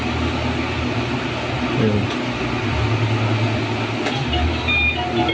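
A steady machine hum with a hiss over it, with a short spoken word about one and a half seconds in.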